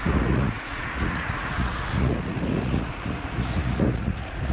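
Wind buffeting the microphone of a camera riding on a moving bicycle, an uneven low rumble, with the bicycle's tyres rolling on the asphalt.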